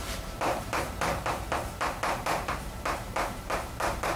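Chalk on a blackboard as a line is written: quick, short, sharp strokes and taps, about three or four a second.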